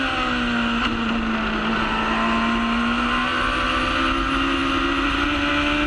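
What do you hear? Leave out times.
Onboard sound of a Formula Predator's single-seater's Honda Hornet inline-four motorcycle engine running hard at high revs. Its pitch sags slowly several times and climbs back, with a few abrupt steps in pitch where the gear changes.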